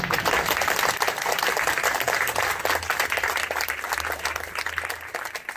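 A group of people clapping and applauding, dying away toward the end.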